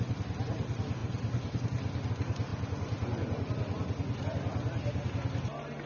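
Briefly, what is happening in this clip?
An engine running steadily with a low, rapidly pulsing drone, under people's voices.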